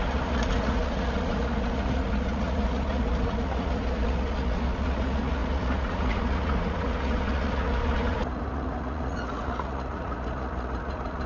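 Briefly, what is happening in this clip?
1968 Massey Ferguson 135's 2.5-litre three-cylinder diesel engine running steadily.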